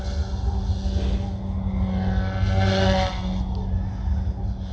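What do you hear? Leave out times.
Electric motor and propeller of a small radio-controlled model aircraft buzzing in flight. Its pitch rises and falls several times as it swoops and passes.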